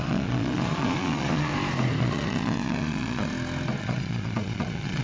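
Quad bike (ATV) engine accelerating. Its pitch climbs over the first second, then holds fairly steady and eases slightly after the middle.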